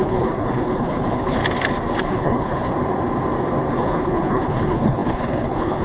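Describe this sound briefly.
Steady road and engine noise of a car cruising on a highway, heard from inside the cabin.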